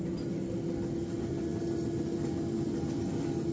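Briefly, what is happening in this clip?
Steady machine hum from a running flywheel power press, with a few sharp metallic clicks and knocks scattered through it.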